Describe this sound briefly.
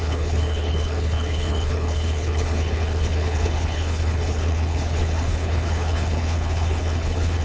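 Steady low drone of a semi-truck's engine and road noise heard inside the cab while driving on the highway.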